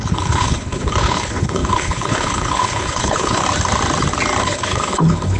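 A vehicle engine running steadily, with one sharp knock about five seconds in.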